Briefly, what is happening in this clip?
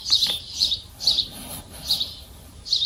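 A small bird chirping over and over in the background.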